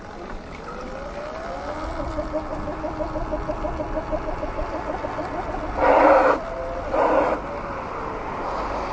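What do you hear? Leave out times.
Electric dirt bike's motor whining while riding, its pitch rising and falling with speed, over a steady wind rumble on the microphone.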